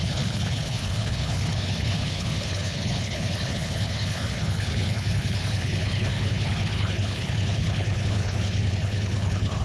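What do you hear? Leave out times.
A parade-route police siren.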